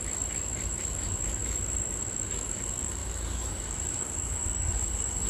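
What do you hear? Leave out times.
Crickets singing, a steady high-pitched trill that goes on without a break, over a low background rumble.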